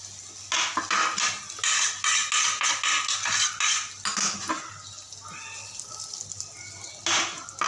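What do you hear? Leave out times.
Wooden spatula stirring and scraping dry spices (coriander, red chili, turmeric, fenugreek, cumin) frying in oil in a non-stick pan, knocking against the pan with each stroke over a light sizzle.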